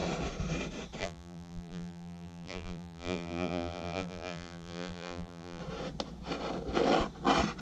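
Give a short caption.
Irregular rubbing and scraping strokes against wooden tongue-and-groove ceiling cladding around a plastic duct pipe as a line is pencilled onto it for cutting.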